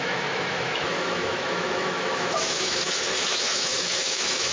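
Hot oil hissing in a preheated cast iron wok, then a louder, brighter sizzle that starts about two and a half seconds in as pieces of chicken thigh go into the oil to fry.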